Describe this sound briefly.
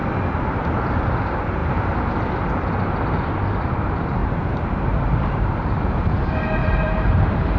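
Steady street traffic noise as an articulated electric tram approaches along the tracks.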